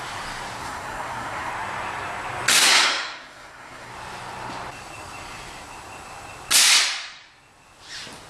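Homemade compressed-air gun on 115 PSI shop air firing twice, about four seconds apart. Each shot is a single sharp blast as the quick exhaust valve dumps the reservoir through the barrel, fading within about half a second. A steady hiss of air comes before each shot.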